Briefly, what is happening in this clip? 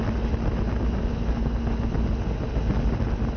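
Off-road vehicle engine running steadily under way, recorded from the vehicle itself, with wind noise on the microphone.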